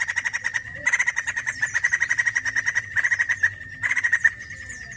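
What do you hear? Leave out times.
White-crested laughingthrush singing in long, fast trilled phrases.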